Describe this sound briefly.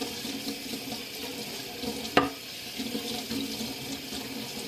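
Kitchen faucet running steadily, its stream splashing over a small cast-iron skillet being rinsed in a stainless steel sink.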